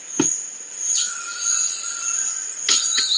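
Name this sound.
mallet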